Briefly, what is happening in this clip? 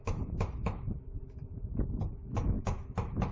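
Hammer nailing vinyl siding to a shed wall.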